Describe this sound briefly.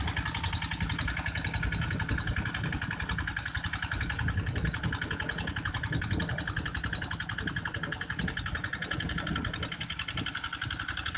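A two-wheel hand tractor's single-cylinder diesel engine chugging steadily with an even, rapid beat while it pulls its steel cage wheels through a flooded rice paddy.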